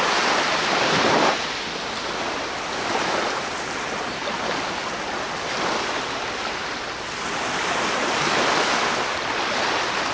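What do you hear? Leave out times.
Surf washing up a sandy beach: foaming waves rushing in over the sand and draining back.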